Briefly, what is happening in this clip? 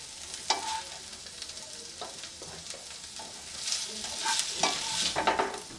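Plastic slotted spatula scraping and stirring butter-fried chicken strips around a non-stick frying pan, with a light sizzle underneath. The chicken is done and is being scooped out of the pan.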